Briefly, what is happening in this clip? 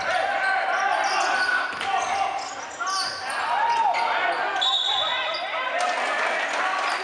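Live basketball game in a large gym: players and spectators shouting and talking over the ball bouncing on the hardwood floor.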